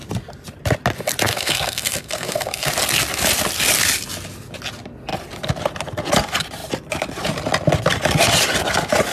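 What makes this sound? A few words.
plastic wrap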